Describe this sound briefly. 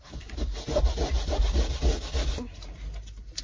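Scrubbing a car's leather interior door panel with cleaner.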